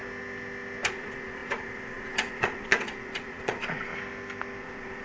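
Steady electrical mains hum with several fixed tones, with irregular light clicks and taps from computer parts being handled. Two sharper clicks come near the end.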